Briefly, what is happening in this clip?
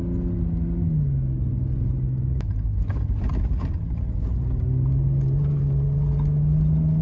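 Pickup truck driving fast on a desert dirt track, heard from inside the cab.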